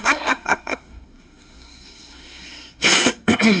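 Laughter in short rhythmic bursts, then about two seconds of quiet, then another laugh and a throat clear near the end.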